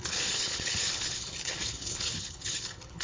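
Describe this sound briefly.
Dry cat kibble poured onto a metal plate.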